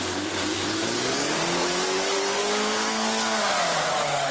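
Classic Lada four-cylinder engine revving hard, its pitch climbing to a peak and then dropping away over the last second or so as the exhaust is shut off with a ball valve on the welded-shut muffler, choking the engine.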